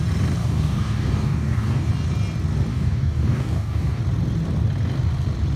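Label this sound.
motorcycle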